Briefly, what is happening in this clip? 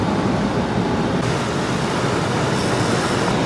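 Sportfishing boat running under way: a steady engine drone with the rush of water and wake.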